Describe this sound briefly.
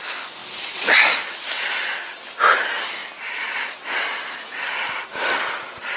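A man breathing hard in rough, irregular breaths while he strains at a heavy trapped beaver, with dry reeds and grass rustling and crackling around him.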